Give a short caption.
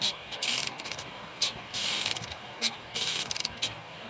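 Hot glue gun and seashells being handled.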